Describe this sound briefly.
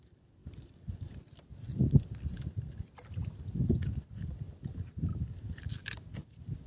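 Water slapping and sloshing against a small outrigger boat's hull, with scattered sharp knocks and clatter on the boat.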